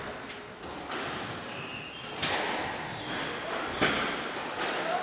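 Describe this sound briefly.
Squash ball being struck by racquets and hitting the court walls in a rally.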